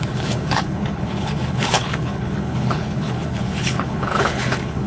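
Paper instruction booklets being handled: rustling and short flaps of the pages as one manual is slid back into the pile and another is pulled out, with the sharpest flap a little under a second in, over a steady low hum.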